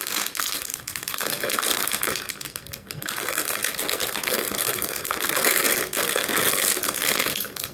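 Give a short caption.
Plastic snack wrappers crinkled and torn open by hand.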